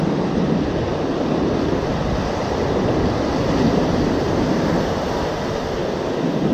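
Ocean surf breaking and washing up a sandy beach in a steady rush that swells and eases, with wind buffeting the microphone.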